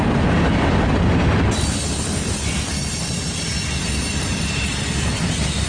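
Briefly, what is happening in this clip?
Freight cars of a Norfolk Southern mixed freight train rolling past at close range: steady loud wheel-on-rail noise, with thin high-pitched tones from squealing wheels.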